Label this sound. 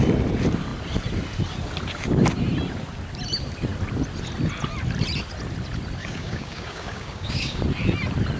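wind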